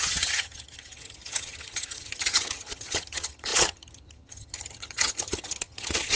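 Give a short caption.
Donruss football card pack wrappers being torn open and crinkled by hand, with the cards inside handled.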